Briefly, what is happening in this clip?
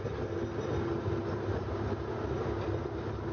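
Diesel railcars running through a station.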